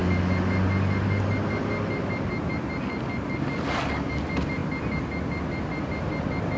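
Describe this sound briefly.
Road traffic by a roadside.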